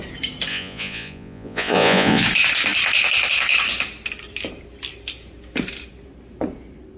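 Aerosol can of hydro-dipping activator shaken for about two seconds, its mixing ball rattling rapidly, followed by a few separate knocks.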